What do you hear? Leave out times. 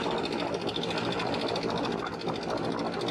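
Engine of a motorized wooden river boat running at a steady drone under way.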